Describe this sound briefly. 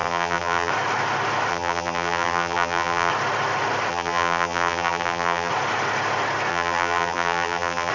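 Large diesel farm tractor engine idling steadily.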